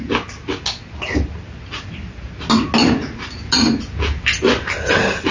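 Two people eating red bean porridge with dumplings by spoon: wet slurping and mouth sounds from spoonfuls, with metal spoons clicking against the bowls. The sharpest click comes about three and a half seconds in.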